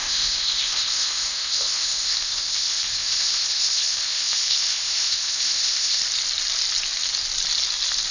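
Cornstarch-coated prawns frying in hot oil in a wok: a steady sizzle with fine crackling throughout.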